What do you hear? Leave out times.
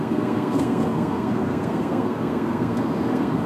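Jaguar XJ6 3.2's straight-six engine, heard from inside the cabin.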